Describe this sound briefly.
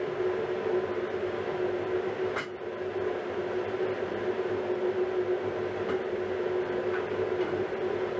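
Kitchen range hood fan running with a steady hum and an even airy rush, with a few light clicks and taps of spatulas against a frying pan.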